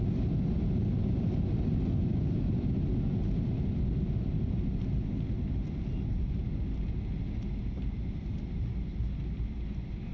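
Airliner cabin noise as the jet rolls along the runway after landing: a loud, steady low rumble of engines and wheels, heard from inside the cabin, slowly easing off near the end.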